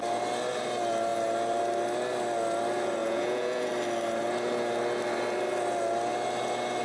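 Handheld petrol leaf vacuum running steadily at high speed, its engine drone wavering slightly in pitch, as it sucks plastic pellets up from beach sand.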